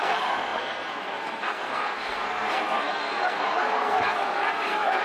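Arena crowd at a live boxing match: a steady hubbub of many voices with scattered shouts, and a couple of faint dull thumps.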